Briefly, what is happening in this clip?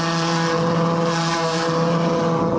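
High-pressure drain jetter running.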